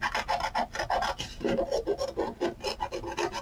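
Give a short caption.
Hand scissors snipping through a sheet of paper, cutting out a traced shape.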